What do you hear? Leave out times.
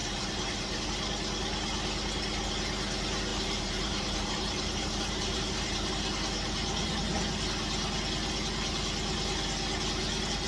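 Car engine running on a newly installed 600 cfm carburetor, idling steadily.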